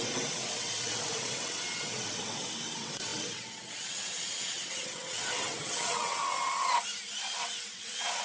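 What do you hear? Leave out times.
Corded electric chainsaw cutting into a hardwood stump, its motor whine shifting in pitch as the chain bites and eases off, with short dips between cuts.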